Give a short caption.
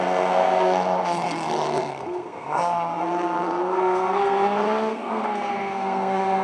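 Race car engines running hard on the track.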